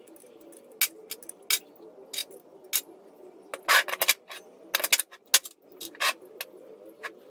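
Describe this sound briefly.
Steel plates and a bolt clicking and clinking against each other as they are handled.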